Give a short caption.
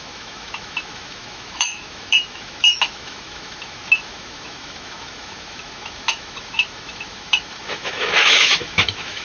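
Ceramic mugs and a spoon clinking and tapping as they are handled out of a gift box, a dozen or so short ringing clinks at uneven intervals.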